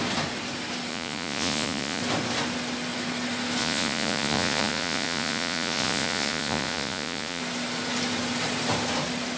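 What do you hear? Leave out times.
Bourg BTS/BDF 20-station paper collating line running.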